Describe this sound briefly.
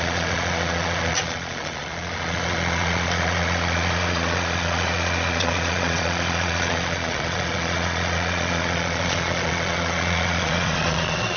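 Cummins six-cylinder turbo diesel engine of a 1982 Oshkosh P23236 dump truck idling steadily, with a steady high whine over it, while the hydraulics work the underbody grader blade.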